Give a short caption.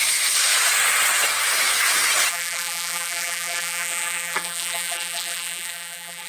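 A metal spatula scraping and tapping against a large metal karahi as a spice-and-onion paste fries in oil with a low sizzle.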